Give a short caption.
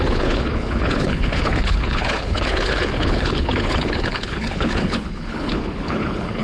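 Mountain bike ridden fast down a dirt trail: knobby tyres crunching and rumbling over the ground, with the bike's chain and frame clattering over bumps. The noise dips briefly several times.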